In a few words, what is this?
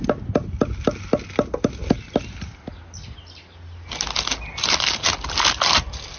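knocking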